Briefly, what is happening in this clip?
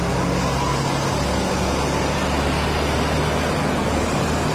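Diesel engines of a long-boom excavator and a crawler loader working an excavation pit, running steadily under load.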